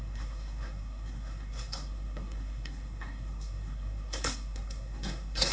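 Light plastic clicks and ticks as the plastic cover pieces of a LiFePO4 battery pack's bracket are worked loose by hand, with a louder clack and rustle near the end, over a steady low electrical hum.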